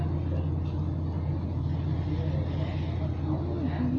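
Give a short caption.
Steady low hum of a running electric fan, with a few short sharp crackles of a plastic sauce bag being handled.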